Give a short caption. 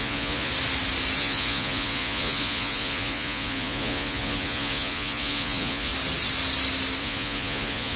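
Gravity-feed compressed-air spray gun hissing steadily as it sprays clear coat, swelling and easing with each pass.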